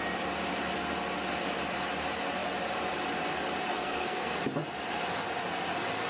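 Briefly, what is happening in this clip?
Van's gasoline engine idling on homemade vapor-carburetor fuel, a steady running noise with a held hum, sluggish because the vapor mixture is short of air.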